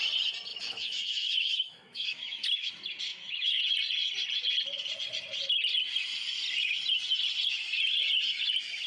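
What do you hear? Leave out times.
Budgerigars chattering and warbling without a break, a dense stream of high chirps.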